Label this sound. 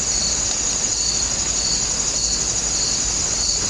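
insect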